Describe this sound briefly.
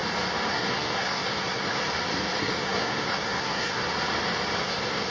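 Garrett TPE331 turboprop engines of a Sita Air Dornier 228 running at ground idle while the aircraft stands parked: a loud, steady whooshing noise with a high whine held on one pitch.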